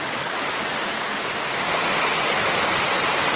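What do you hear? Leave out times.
Mountain stream running over stones, a steady rush of water.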